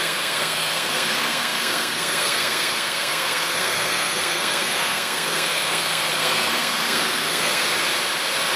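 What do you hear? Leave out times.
Dyson V12 Detect Slim cordless stick vacuum running: a steady rush of air with a high motor whine.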